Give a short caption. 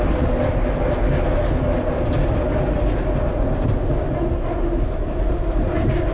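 SEPTA Market-Frankford Line train running at speed, heard from inside the passenger car: a steady low rumble of wheels and car body.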